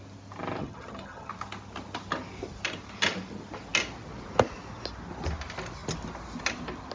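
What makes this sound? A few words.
handling noise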